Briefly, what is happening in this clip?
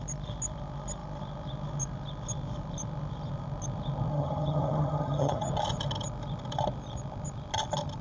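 Blue tit moving about inside a wooden nest box, with rustling and scratching in the moss nest and sharp taps and knocks on the wood.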